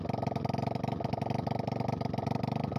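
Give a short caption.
Honda CD70's freshly reassembled single-cylinder four-stroke engine running steadily just after a kick start, test-run to check its sound after the cylinder rebuild.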